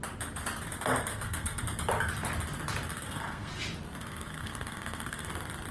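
Ping pong ball bouncing on a ceramic tile floor: a run of sharp ticks, with a louder hit about a second in, the bounces coming quicker and fainter as the ball settles into a roll.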